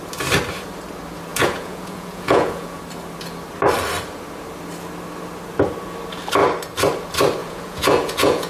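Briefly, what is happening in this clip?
Kitchen knife chopping chili peppers on a wooden cutting board.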